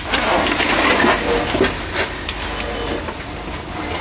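Paper rustling and crinkling as the backing sheet is peeled off an adhesive etching stencil, for about the first two seconds, followed by a few faint light taps.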